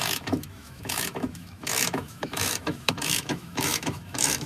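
Hand socket ratchet clicking in a run of short strokes, about two a second, as it loosens a 13 mm door bolt.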